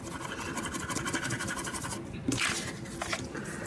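Blue wax crayon scribbled over paper in quick back-and-forth strokes, laying down a light coat of colour, for about two seconds; then a few brief, separate scuffs on the paper.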